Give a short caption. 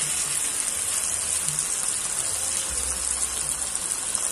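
Chicken and spring onion stir-frying in a hot wok: a steady sizzle that slowly fades.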